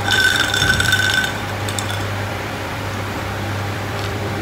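Ice cubes clink against a hand-blown rock glass of awamori as it is lifted, a short run of clicks with a brief ringing about half a second in. The rest is quiet, with a faint steady hum underneath.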